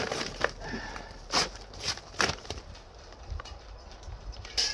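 Irregular knocks and clatters from the parts of a Weber 14-inch Smokey Joe kettle grill being handled and set in place, with a louder clatter near the end.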